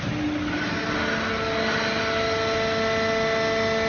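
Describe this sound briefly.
Fully automatic horizontal hydraulic baler running: a steady mechanical hum from its motor and hydraulic pump.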